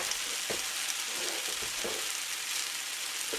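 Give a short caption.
Thick dollops of pancake batter frying in hot oil in a nonstick skillet: a steady sizzle with scattered small pops and crackles.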